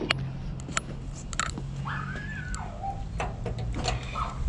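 Scattered sharp clicks and knocks of a door latch and handle being worked, with a short falling whine from an animal about one and a half seconds in, over a low steady hum.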